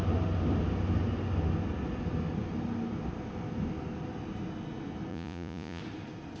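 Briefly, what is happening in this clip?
Inside a TW6000 Stadtbahn light-rail car running along the track, with a steady low hum and rumble of the drive.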